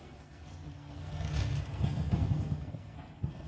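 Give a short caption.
Garbage truck's diesel engine running as the truck manoeuvres.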